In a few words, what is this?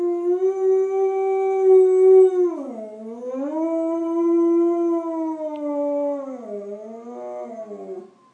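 dog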